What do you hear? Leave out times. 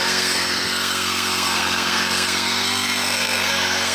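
Brush cutter running steadily as its blade cuts tall grass, the motor's pitch wavering up and down with the load.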